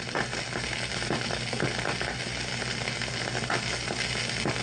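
Vintage-style crackle effect like an old record or film soundtrack: irregular pops and clicks over a steady hiss and low hum, slowly getting louder.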